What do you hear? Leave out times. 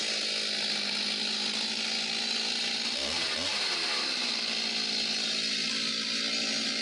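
Stihl two-stroke chainsaw cutting into an oak trunk: idling, blipped briefly.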